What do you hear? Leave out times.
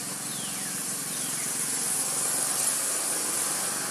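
Steady outdoor background hiss with a faint low hum.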